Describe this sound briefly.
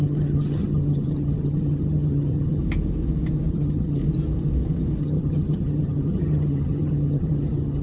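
Steady low rumble inside the cabin of an Airbus A319 rolling on the ground after landing, engines and wheels running.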